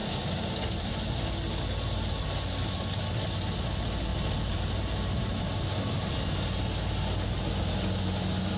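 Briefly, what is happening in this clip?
Kubota DC70 Plus combine harvester's diesel engine running steadily with a deep drone while the machine harvests rice.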